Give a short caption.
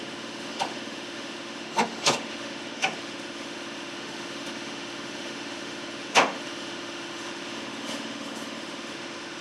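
A steady machine hum runs underneath about a dozen sharp clicks and clanks from tools and parts being handled on the sheet-metal body tub. They come singly and in small clusters.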